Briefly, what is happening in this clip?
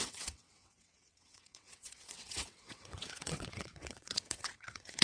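Paper towel and bubble-wrap packaging being unwrapped by hand, crinkling and rustling on and off.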